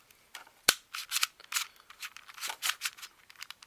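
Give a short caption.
Plastic Okamoto tower cube, a 2x2x3 cuboid twisty puzzle, turned by hand.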